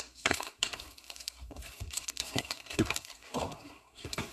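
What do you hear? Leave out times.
Vinegar poured over baking soda sprinkled on towels in a washing-machine drum, starting to fizz, with irregular small crackles and rustles.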